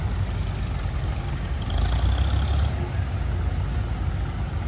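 An old vehicle engine running steadily at a low pitch, with a louder rush of hiss for about a second, two seconds in.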